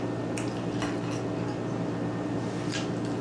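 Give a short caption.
A few light, scattered clicks of a metal fork against a salad bowl as food is picked up, over a steady low background hum.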